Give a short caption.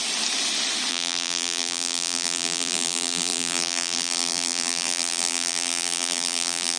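Water jets of a pavement-level fountain splashing onto wet paving stones.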